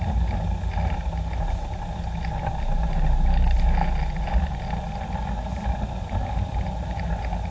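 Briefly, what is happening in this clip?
Model train running along its track, heard from a camera riding on it: a steady electric-motor whine over a low rumble from the wheels, with frequent small clicks as they run over the rails.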